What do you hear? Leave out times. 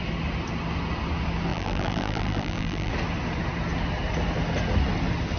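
Bombardier Eurotram braking into a stop.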